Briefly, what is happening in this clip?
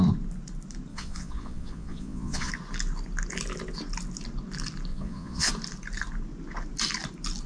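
A person biting and chewing chicken wingettes close to the microphone: wet mouth clicks and crackles.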